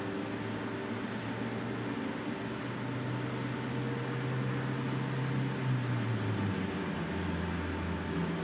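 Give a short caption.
Steady mechanical hum made of several held tones.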